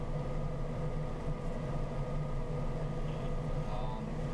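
Car engine idling steadily, a constant low hum heard from inside the cabin.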